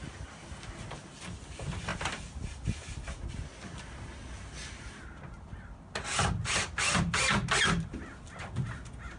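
A crow cawing about six times in quick succession, a little past the middle, the loudest sound here. Under it, quieter sounds of a cordless drill driving screws into 2x4 framing lumber.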